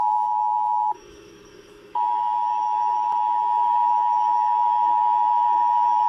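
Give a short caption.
Emergency Alert System attention tone for a shelter-in-place warning.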